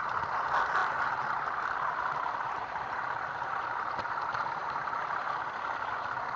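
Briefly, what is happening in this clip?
OO gauge model train running on the layout, heard close up from a small camera riding on the train: a steady, loud, engine-like running drone with faint clicking.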